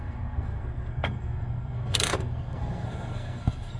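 A glass entrance door being pushed open, with a sharp click about a second in and a bright metallic rattle about two seconds in, over a low steady background rumble.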